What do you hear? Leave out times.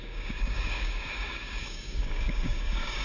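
Skis hissing and scraping over groomed snow during a steady descent.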